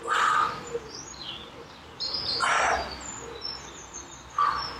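A person breathing out heavily three times, about two seconds apart, while holding a deep seated stretch. Faint high bird chirps sound between the breaths.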